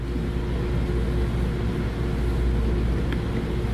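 Steady low hum of room background noise with a faint steady tone above it, and no speech.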